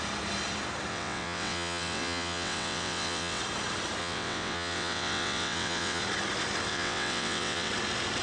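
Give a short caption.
A GE ES44AC diesel-electric locomotive leading a freight train runs as it approaches: a steady engine drone with a faint high whine, growing slightly louder as it draws near.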